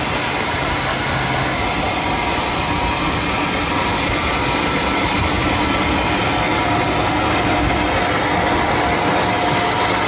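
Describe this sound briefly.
Homemade band sawmill running, its blade cutting lengthwise through a large teak log with a steady high hiss.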